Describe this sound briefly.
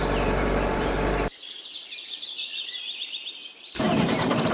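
Birds chirping over a loud engine-like vehicle sound.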